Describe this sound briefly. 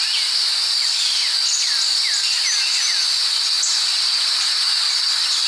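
Outdoor nature ambience: a steady high insect drone with birds repeatedly chirping in short, quick series over it.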